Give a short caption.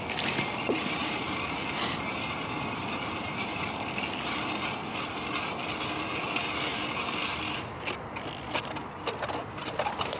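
Small spinning reel being cranked in spells.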